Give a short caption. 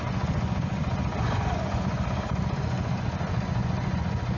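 KTM 690 Duke R's single-cylinder engine running at low speed, heard from on board the bike: a steady low rumble.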